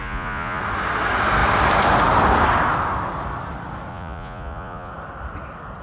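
A motor vehicle passing by: its engine and tyre noise swells to a peak about two and a half seconds in, then fades away.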